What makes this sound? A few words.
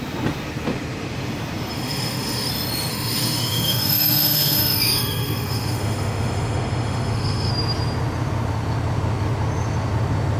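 train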